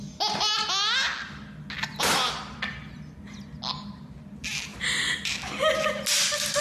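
A baby belly laughing in repeated bursts, set off by the sound of a paper towel dispenser.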